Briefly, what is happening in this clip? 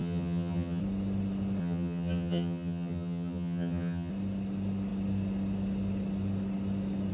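Steady electrical hum of a running appliance, even in level.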